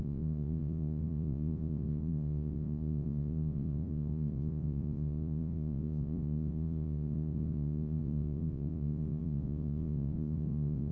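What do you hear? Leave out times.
Steady, even cabin noise of an Airbus A330neo airliner in flight, heard from a window seat: a low engine and airflow roar that does not change.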